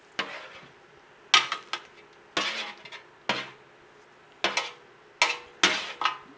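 A metal spoon scrapes roasted vegetables off a metal baking tray into a stainless steel sauté pan. It gives about ten sharp metallic clanks and scrapes at irregular intervals, the thickest near the end.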